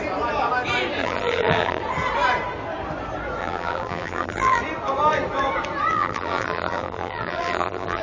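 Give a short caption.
Chatter and calls of many voices, young children and adults together, in a large indoor football hall.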